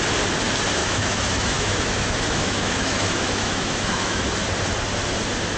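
Steady rushing of water splashed by swimming water polo players in an indoor pool hall, easing off slightly toward the end.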